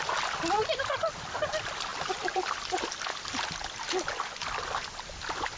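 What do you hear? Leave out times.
Hands splashing and sloshing in shallow muddy stream water while groping for fish.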